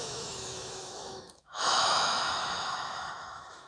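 A woman breathing deeply close to the microphone: two long breaths, the second louder and fading away toward the end.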